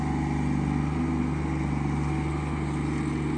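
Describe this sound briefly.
Dingo K9-4 mini loader's 27 hp Yanmar diesel engine starting.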